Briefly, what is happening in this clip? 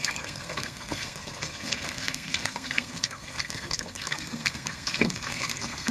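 An egg frying in hot oil in a non-stick frying pan: a steady sizzle full of fine crackles and spits.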